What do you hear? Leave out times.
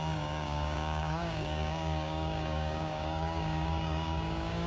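Rhino portable band sawmill running under load as it cuts a log, a steady loud engine note with a saw-like edge that wavers a little in pitch.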